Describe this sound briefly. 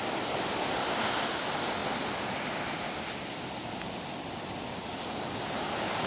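Rough sea surf breaking on a beach.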